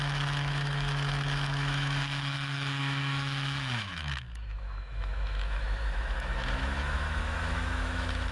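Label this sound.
RC airplane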